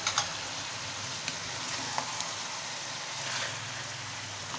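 Chicken pieces, onions and tomatoes sizzling steadily in a metal karahi while a wooden spoon stirs them, with a few light clicks of the spoon against the pan.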